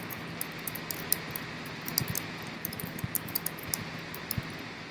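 Typing on a computer keyboard: quick, irregular key clicks over a steady background hiss.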